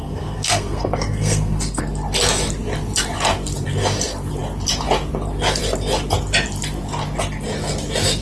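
A person chewing a mouthful of food close to the microphone: irregular wet smacks and soft clicks of lips and teeth, the sharpest one about half a second in.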